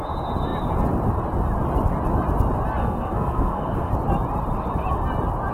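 Wind buffeting an outdoor microphone: a steady, gusting rumble, with faint distant shouts from the field.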